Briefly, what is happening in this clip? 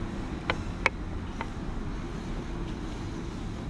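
Steady low road and engine rumble heard inside a moving car's cabin, with scattered small clicks and knocks.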